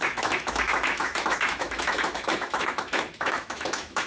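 A small audience applauding: many hands clapping together, thinning out near the end.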